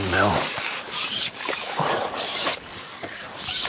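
A series of short rubbing, scraping sounds, with a brief voice at the start and a sharp click near the end.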